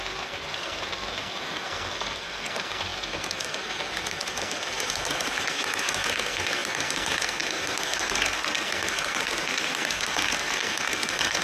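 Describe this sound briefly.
HO scale model trains running over a model truss bridge.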